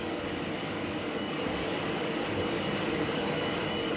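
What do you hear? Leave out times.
High-speed wind tunnel running: a steady rushing roar with a thin high whistle in it, growing slightly louder as the airspeed is raised toward Mach 0.9.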